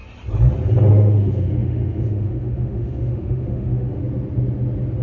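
Pickup truck engine catching about half a second in with a brief rise, then idling with a steady low rumble.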